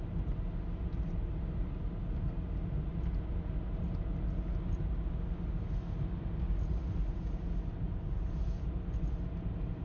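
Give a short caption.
An Aston Martin cruising at steady speed, heard from inside the cabin: a constant low rumble of engine and tyre noise.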